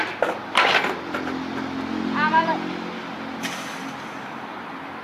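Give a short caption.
Skateboard clattering on a concrete driveway.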